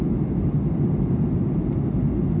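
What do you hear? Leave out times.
Steady cabin noise inside a Boeing 737-800 in flight: an even, low rumble of its turbofan engines and the airflow over the fuselage, unchanging throughout.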